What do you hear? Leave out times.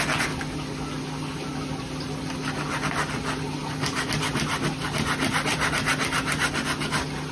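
Knife working through a giant sea bass.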